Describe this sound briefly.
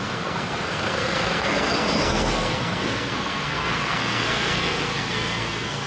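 Road traffic.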